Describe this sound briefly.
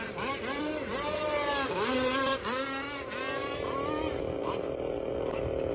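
40cc two-stroke engine of a radio-controlled speedboat running at high revs, its pitch rising and falling as the boat speeds and turns.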